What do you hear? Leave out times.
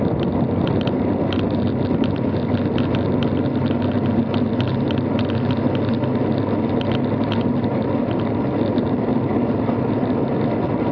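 Steady rush of wind and road noise from riding a road bike, heard through a camera mounted on the bicycle, with scattered light ticks.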